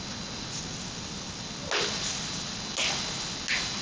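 Three separate key presses on a computer keyboard, sharp clicks about a second apart starting about halfway in, over faint room hiss.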